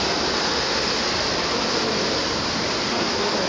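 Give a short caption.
Steady splashing and churning of pool water as swimmers kick along on foam pool noodles, a continuous wash of noise with no distinct splashes standing out.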